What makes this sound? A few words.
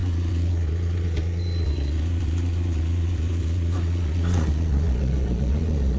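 diesel engine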